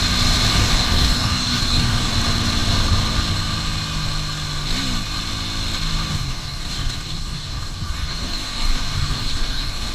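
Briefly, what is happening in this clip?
Aprilia RS4 125's single-cylinder four-stroke engine heard from the rider's seat, with wind buffeting the microphone.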